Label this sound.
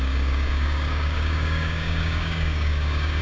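quad engine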